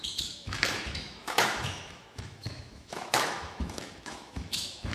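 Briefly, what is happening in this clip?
Squash rally.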